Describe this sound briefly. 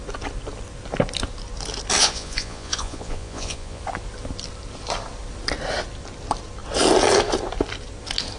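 Shell of a whole sauced shrimp cracking and crackling as it is broken apart and peeled by hand.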